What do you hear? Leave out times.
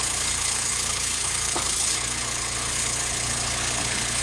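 An engine running steadily, with a few brief knocks and clatters over it.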